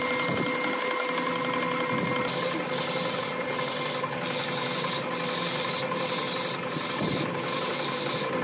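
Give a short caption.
Wood being sanded with a power tool: a motor's steady whine under the rasp of abrasive rubbing on wood.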